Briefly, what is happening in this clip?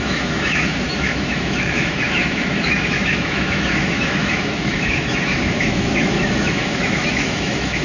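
A large flock of crow-family birds calling, many short overlapping calls without a break, over a steady low background rumble.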